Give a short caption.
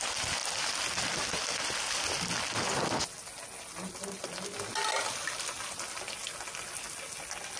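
Syrup-soaked baklava sizzling in its pan.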